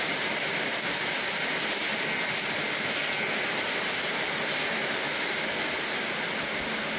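Steady background hiss of room noise, even throughout, with a few faint clicks of plastic parts being handled.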